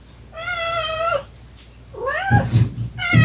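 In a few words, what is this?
cat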